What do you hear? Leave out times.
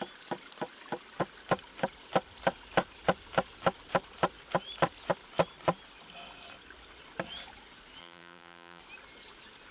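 Heavy crescent-bladed chopping knife chopping chili peppers and garlic on a wooden cutting board.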